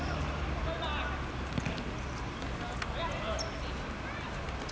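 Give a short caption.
Five-a-side football on an artificial pitch: a few sharp thuds of the ball being kicked, over players' shouts and a steady outdoor hum.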